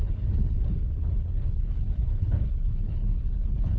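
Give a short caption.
Steady low rumble of a long-distance passenger train carriage running at speed on the rails, heard from inside the compartment, with faint scattered clicks and knocks.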